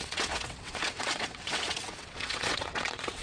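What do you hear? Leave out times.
Plastic bag of breadcrumbs crinkling and rustling as it is handled and tipped, pouring crumbs into a stainless steel bowl; a busy run of irregular crackles.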